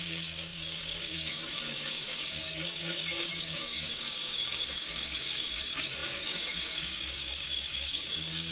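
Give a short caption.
Nova angle grinder with an abrasive disc grinding rust off a steel shovel blade: a steady high-pitched grinding hiss over a lower motor hum that swells and fades as the disc is worked across the metal.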